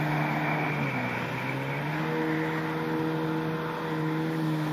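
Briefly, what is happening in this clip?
Yamaha SuperJet stand-up jet ski's two-stroke engine running at speed, with rushing water and wind noise.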